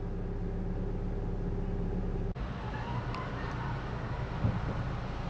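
Road traffic noise: a vehicle engine running steadily at idle, then after an abrupt cut about two and a half seconds in, passing traffic with a few light clicks and a short thump.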